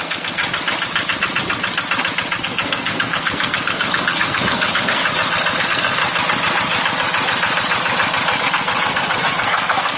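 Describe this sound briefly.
Single-cylinder diesel engine of a two-wheel hand tractor, chugging steadily under load as its cage wheels work through paddy mud.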